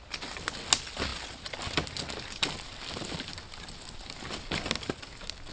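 Newly lit kindling campfire crackling and snapping as it catches, with many sharp irregular pops over a rustling hiss, along with twigs rustling as they are fed onto it.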